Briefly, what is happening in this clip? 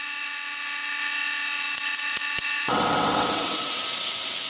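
CNC plasma cutting table cutting steel plate.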